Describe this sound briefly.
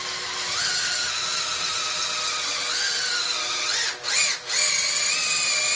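Makita 18V cordless drill running almost continuously with the Wall Anka combination bit, its pilot drilling into the brick behind dot-and-dab plasterboard while the flat cutter cores a 25 mm hole. The motor whine holds steady.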